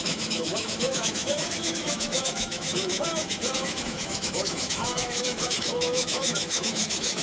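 Felt-tip marker scratching across paper in quick, short back-and-forth strokes, several a second, as grass is drawn.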